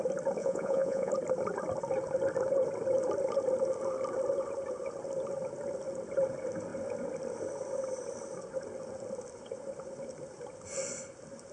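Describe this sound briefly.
Underwater sound of a scuba diver breathing through a regulator.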